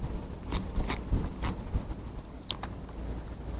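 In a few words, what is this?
clicks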